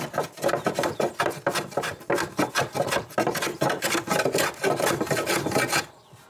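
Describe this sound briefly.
A hand tool working 2x4 countertop boards.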